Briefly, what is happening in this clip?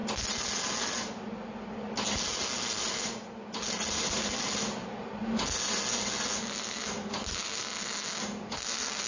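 Wire-feed (MIG) welder laying short stitch welds along the edges of a steel frame holding an expanded-metal mesh grate.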